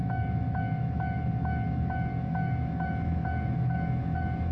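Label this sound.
level crossing bell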